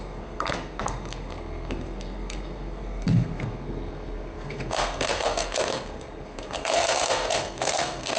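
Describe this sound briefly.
F-II speedcube being turned fast by hand: long runs of rapid plastic clicking and clacking from the cube's layers, with a few sharp thumps from hands coming down on the table and the timer.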